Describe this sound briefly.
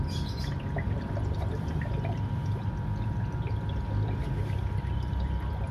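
Aquarium water running and trickling steadily, as from a filter's water return, over a low rumble, with a faint steady whine.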